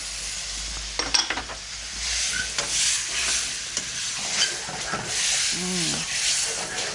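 Chicken and vegetables in curry sauce sizzling in a hot wok, coming up to the boil, while a metal ladle stirs them, with a few clinks of the ladle against the wok.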